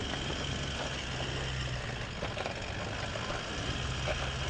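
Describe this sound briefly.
Four-wheel-drive vehicle driving on an off-road track: steady engine drone and road noise.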